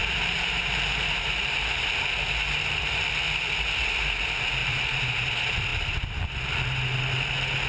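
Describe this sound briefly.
Rally car at speed on a gravel stage, heard from a bonnet-mounted camera: the engine runs hard, its pitch stepping up and down, over a steady rushing noise of the car moving along the loose gravel.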